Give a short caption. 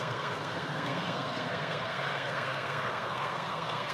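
ICE high-speed train approaching on an electrified main line.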